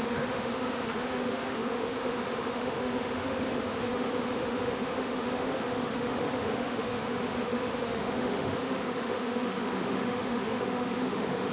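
Many honey bees buzzing around an open hive, a steady hum.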